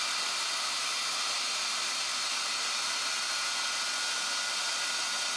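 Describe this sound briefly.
CNC router spindle running at high speed while trimming a thermoformed plastic part: a steady high whine over a hiss.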